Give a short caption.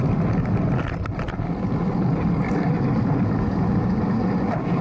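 Wind rushing over the microphone of a handlebar-mounted camera on a road bike racing at about 20 to 28 mph.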